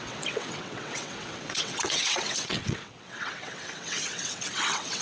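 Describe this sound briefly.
Kayak paddle strokes splashing through fast river current over the steady rush of the water.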